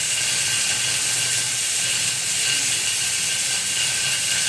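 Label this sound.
hiss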